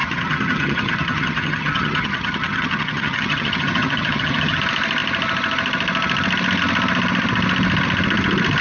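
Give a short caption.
Single-cylinder diesel engines of two-wheel walking tractors (Kubota ZT155) running steadily.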